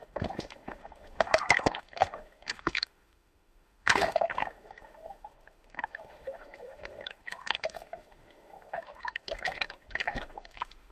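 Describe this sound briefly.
Gurgling and sloshing of water, muffled through an action camera's microphone held underwater, with irregular knocks and splashes.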